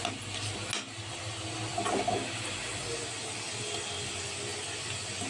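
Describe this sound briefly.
Sliced onions frying in hot oil in a metal kadai, a steady sizzle, with a metal spatula stirring and scraping through them.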